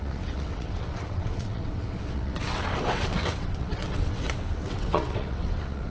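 Aluminium foil packets crinkling as they are pressed and shifted on a barrel smoker's grate, in a few short bursts from about two and a half seconds in, over a steady low rumble.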